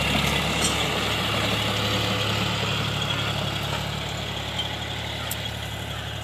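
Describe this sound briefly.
John Deere 5045 tractor's three-cylinder diesel engine running steadily while it pulls a tine cultivator through the soil. Its note shifts abruptly a few times.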